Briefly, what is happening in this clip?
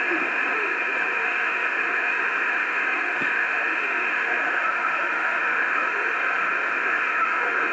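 Steady static hiss from a Cobra 2000 GTL Supersnake CB radio's receiver on lower sideband at 27.415 MHz, with the band faded.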